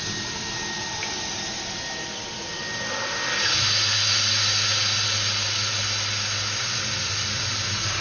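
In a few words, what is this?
milling machine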